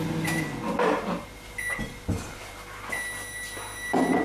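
LG microwave oven finishing its cycle: its running hum stops less than a second in with a loud clunk, then the oven gives short end-of-cycle beeps and one longer beep at a steady high pitch. Another loud clunk comes near the end.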